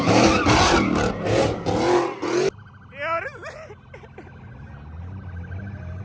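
Street-takeover car noise: engine and tyres screeching, loud and continuous, cutting off abruptly about two and a half seconds in. Then much quieter, with a brief rising and falling wail about a second later.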